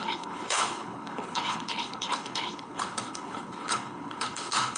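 Plastic screen bezel of a Sony VAIO laptop being pried off by hand, its snap clips clicking and popping at irregular moments, with one sharp snap a little under a second in.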